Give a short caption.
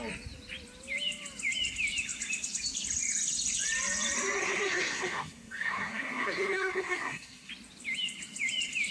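Cattle mooing.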